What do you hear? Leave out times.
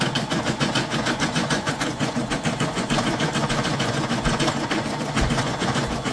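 Brother SE625 embroidery machine stitching a design.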